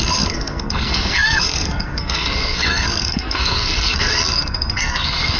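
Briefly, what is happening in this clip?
Spinning reel being cranked to retrieve a jig.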